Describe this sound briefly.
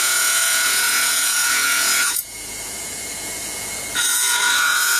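Homemade disc sander driven by a reused washing-machine motor, grinding metal against its spinning sandpaper disc.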